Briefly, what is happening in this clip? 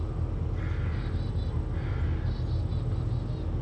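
Steady low hum and rumble of room noise, with no clear event standing out.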